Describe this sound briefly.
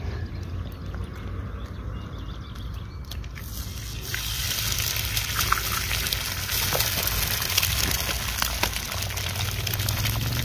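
Eggs frying in a cast iron griddle pan.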